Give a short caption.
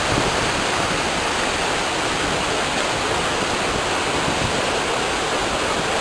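Floodwater in a swollen creek rushing and churning over a low concrete dam: loud, steady whitewater noise.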